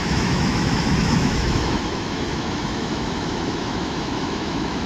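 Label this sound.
river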